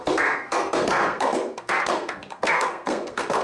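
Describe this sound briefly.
A small group of people clapping hands in a slow clap that builds.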